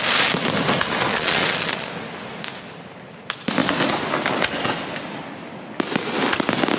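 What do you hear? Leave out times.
Aerial fireworks display.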